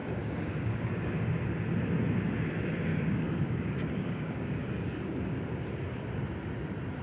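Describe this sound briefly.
Antonov An-124's four D-18T turbofan engines running at power on the runway before take-off.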